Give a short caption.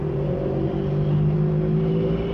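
A motor vehicle's engine running steadily.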